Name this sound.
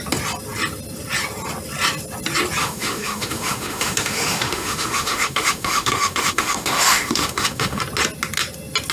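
saucepan stirring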